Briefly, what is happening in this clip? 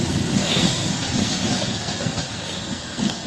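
An LNER Class 91 locomotive and its coaches rolling away, the wheels clicking over rail joints in a regular rhythm as the rumble fades.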